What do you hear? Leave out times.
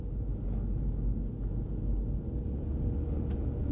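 Inside a car driving on a snow-covered road: a steady low rumble of engine and tyre noise with a faint steady hum.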